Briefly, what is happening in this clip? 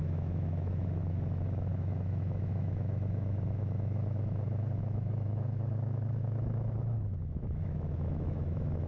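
Kawasaki Z650's parallel-twin engine running steadily at low road speed, with wind and road noise.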